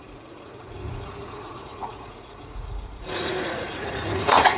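A car tyre rolls slowly over asphalt, then two rubber balloons burst under it: one sharp pop, and a second about half a second later near the end.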